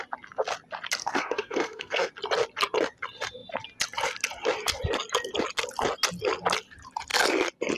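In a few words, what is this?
chewing food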